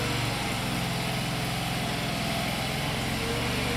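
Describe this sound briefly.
AGT LRT23 walk-behind mini tracked skid steer's engine running steadily under load as it is operated.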